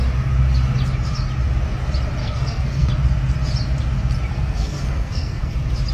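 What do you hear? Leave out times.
Short, faint bird chirps now and then over a steady low rumble.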